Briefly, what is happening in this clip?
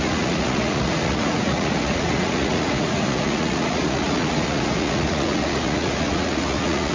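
Automatic car wash tunnel machinery running.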